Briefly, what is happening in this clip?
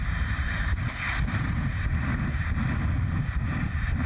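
Jet car's jet engine running with a loud, continuous roar.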